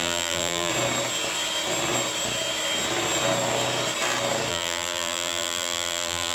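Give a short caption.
Handheld electric mixer running steadily with a high whine as its beaters churn cake batter in a bowl.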